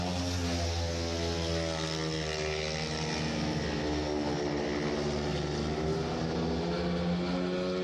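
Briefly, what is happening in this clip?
A speedway motorcycle's single-cylinder methanol engine running loud as the bike laps the track, its pitch rising and falling with the throttle.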